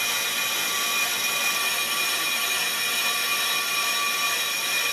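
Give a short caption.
Bench brake lathe turning a Chevy Silverado 2500 HD front brake rotor while its cutting bits shave the braking surfaces. The motor runs steadily under a ringing squeal of several high tones that holds unchanged throughout.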